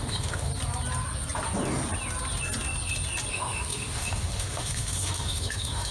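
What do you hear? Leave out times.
A group of ducklings peeping while they feed in an aluminium basin, with many short taps as their bills peck at the feed on the metal.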